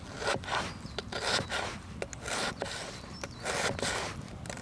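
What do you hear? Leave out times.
Kitchen knife slicing through a red onion on a wooden chopping board.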